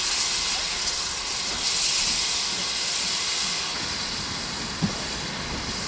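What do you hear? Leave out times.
Steam hissing steadily from GWR steam locomotives, the sound of steam escaping around the cylinders and wheels.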